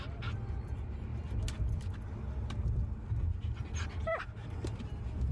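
Steady low rumble of a moving car's cabin. About three and a half seconds in, a husky gives one short whine that falls in pitch, and there are a few light clicks.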